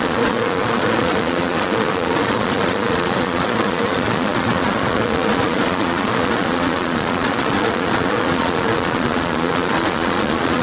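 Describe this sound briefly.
Tommy's Express tunnel car wash at work: water jets spraying and spinning foam-and-cloth side brushes scrubbing a car, over a steady machine hum.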